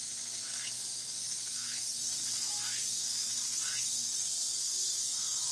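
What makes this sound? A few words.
cicada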